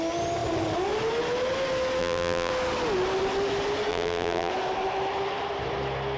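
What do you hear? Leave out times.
Drag racing car launching hard off the line and accelerating down the strip at full throttle. The engine's pitch climbs steeply at the launch and keeps rising, with three upshifts heard as dips in pitch.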